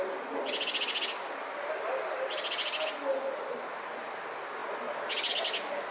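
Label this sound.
songbird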